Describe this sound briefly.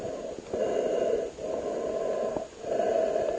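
A swimmer breathing through a mouthpiece while underwater.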